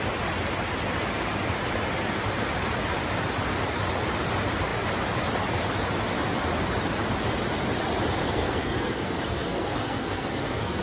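Small waterfall cascading over rocks and fallen logs: a steady rush of falling water.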